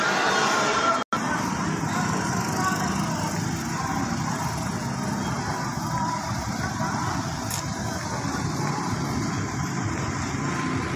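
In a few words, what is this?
street traffic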